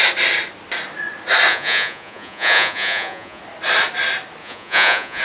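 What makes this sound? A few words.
breathing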